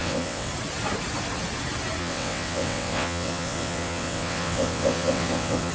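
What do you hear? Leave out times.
Sawmill band saw running and ripping through a log, a steady rushing hiss.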